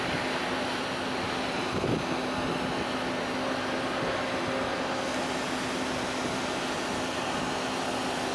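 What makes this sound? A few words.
lock machinery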